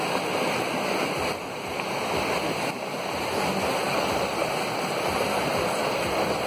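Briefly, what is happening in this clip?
Torrential monsoon rain and muddy runoff pouring across a hill highway: a steady, loud rush of falling and flowing water, dipping briefly a few times.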